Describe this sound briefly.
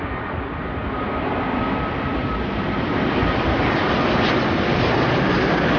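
Two airliners on landing approach pass low overhead one after the other. First an Airbus A320 with CFM56 engines.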